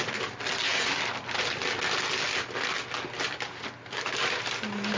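Paper wrapping rustling and crinkling in a run of irregular bursts as a wrapped item is unwrapped by hand.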